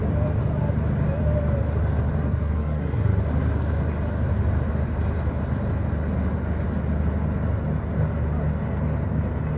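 Engine of a passing river vessel running: a steady, deep drone with a low hum.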